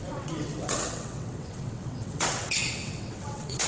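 Badminton rackets striking a shuttlecock in a rally drill: four sharp hits, two of them close together about two and a half seconds in.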